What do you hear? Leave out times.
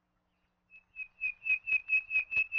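A small bird chirping in four bursts of quick, repeated sharp notes, with a short rushing noise just after the third burst.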